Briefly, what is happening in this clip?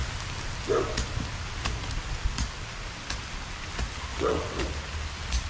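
A long-handled garden tool chopping and scraping through weeds and soil: irregular sharp strikes.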